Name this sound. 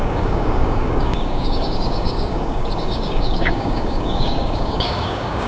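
birds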